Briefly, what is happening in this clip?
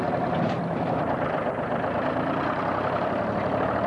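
Farm tractor engine running steadily as its front-end loader fills a manure spreader.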